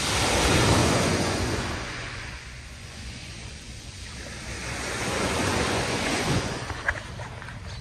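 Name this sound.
ocean waves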